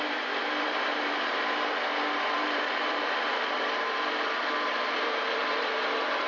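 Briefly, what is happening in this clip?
MEP Shark 652 SXI EVO band saw running and cutting through a steel H-beam with a Bahco 3853 Fabricator blade: a steady, even cutting hiss over the machine's hum, with several steady tones.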